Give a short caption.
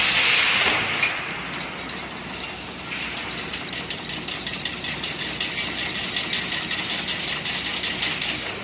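Automatic chain link fence (diamond mesh) weaving machine running in normal automatic operation, a steady rapid mechanical clatter.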